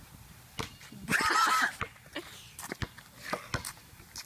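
Basketball bouncing on a concrete driveway: four sharp smacks about a second apart. A short high-pitched vocal sound comes about one and a half seconds in.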